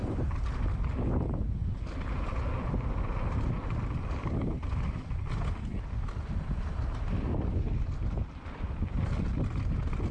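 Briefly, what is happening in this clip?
Wind rushing over the camera microphone as a downhill mountain bike runs fast down a dirt trail, with tyre noise and frequent knocks and rattles from the bike over rough ground.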